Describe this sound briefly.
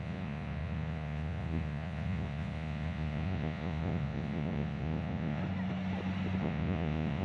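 Kubota DC-70 rice combine harvester's diesel engine running steadily with a deep hum while cutting and threshing rice, growing louder as the machine draws nearer.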